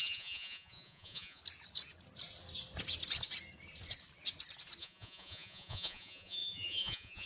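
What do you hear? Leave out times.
Male olive-backed sunbird (sogon) singing in full voice: long runs of rapid, very high twittering broken by short pauses, with a few short falling note series between them.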